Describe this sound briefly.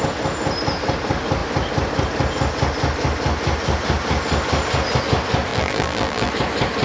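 A narrowboat's traditional slow-revving Petter McLaren B2 engine running under way.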